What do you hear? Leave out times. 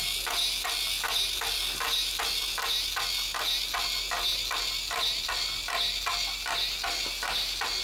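Hexbug Spider robot walking on a wooden tabletop.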